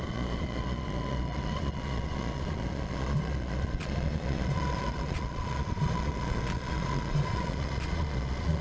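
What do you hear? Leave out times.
Honda Varadero XL1000V's V-twin engine running steadily at riding speed, mixed with the steady rush of wind.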